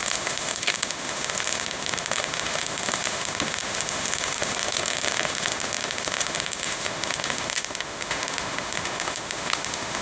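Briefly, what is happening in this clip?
Campfire crackling as small twigs catch over split wood: a dense, irregular run of sharp snaps.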